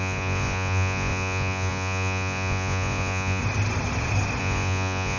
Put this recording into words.
night soundscape from the Island in Libeň, September, one of the last warm days